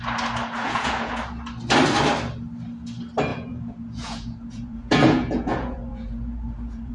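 Workshop handling noises as materials are moved about on a worktable: stretches of scraping and rustling, with sharp knocks about one and a half seconds in and again about four and a half seconds in, over a steady low hum.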